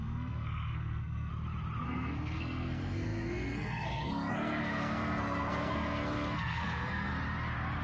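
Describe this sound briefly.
Drift car's engine revving hard while its rear tyres squeal and skid as it slides sideways through a corner. The engine note climbs in short bursts.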